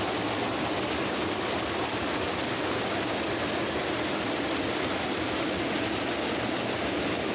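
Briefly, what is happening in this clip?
Creek water rushing steadily over a small waterfall and through the shallows, an even, unbroken rushing noise.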